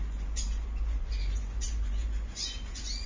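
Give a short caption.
Small caged finches in an aviary calling with many short high chirps and a few louder sharp calls, with wings fluttering in the cages.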